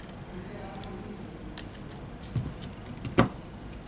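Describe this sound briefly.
Small clicks and taps of smartphone parts handled by hand: the display panel, flex cable and metal midframe knocking against each other and the work mat.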